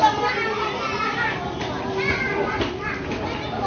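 Children's voices and chatter from several people at once, many overlapping voices with none standing out clearly.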